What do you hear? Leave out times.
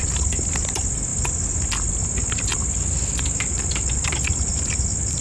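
Steady high-pitched buzz of an insect chorus.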